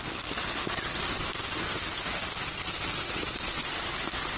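Chicken leg pieces sizzling on a wire grill over a hot wood fire: a steady hiss with a few sharp pops.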